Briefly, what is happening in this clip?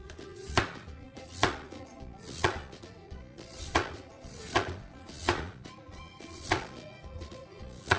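A chef's knife slicing peeled raw potatoes on a wooden cutting board.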